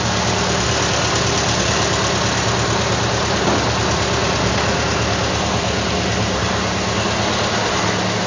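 1929 Ford Model A's four-cylinder flathead engine idling steadily with an even putt-putt. There is one small click about halfway through.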